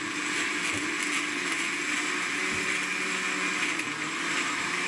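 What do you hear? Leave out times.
Countertop blender with a glass jug switching on and running at speed, pureeing whole peeled garlic cloves with liquid. The motor pitch wavers as the cloves are chopped.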